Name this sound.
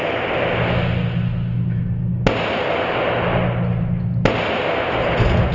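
pistol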